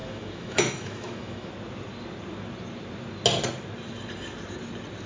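Two sharp metallic clinks of a spoon and stainless steel tea cups being handled while the cups are greased with oil, about half a second in and again about three and a half seconds in, the second ringing briefly.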